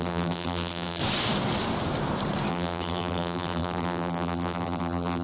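Outdoor forest ambience: a wash of wind noise over a steady low hum, the hiss swelling briefly about a second in.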